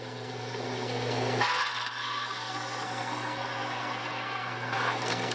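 Grizzly G9742 metal-cutting bandsaw, running vertically, with its blade cutting through 1/8-inch aluminum angle: a steady motor hum under the rasp of the blade in the metal. The hum drops off a little under two seconds in while the cutting carries on.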